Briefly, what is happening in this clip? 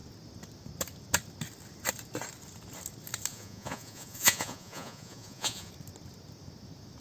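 Knife blade knocking and chopping against a split bamboo tube: about a dozen sharp, irregular hits.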